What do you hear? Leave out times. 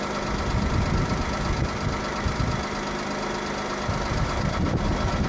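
Boeing 757-200's jet engines running at low thrust as the airliner lines up for take-off: a steady whine with a low hum. Irregular low thumps of wind buffet the microphone.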